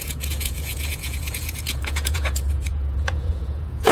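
A metal pick scraping packed dirt out of a chainsaw carburetor's fuel inlet, in a run of faint scratches; this dirt is what plugs the inlet screen and makes the saw run lean and bog down. Near the end, sharp knocks as the carburetor is rapped on the workbench.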